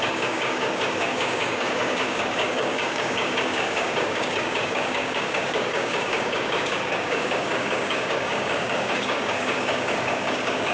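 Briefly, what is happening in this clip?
Fully automatic wet-wipes folding and packaging line running, its mechanisms making a steady, rhythmic mechanical clatter.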